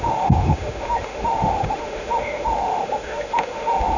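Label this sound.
dove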